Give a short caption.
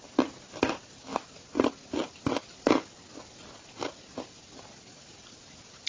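Close-miked biting and chewing of a hard piece of chalk.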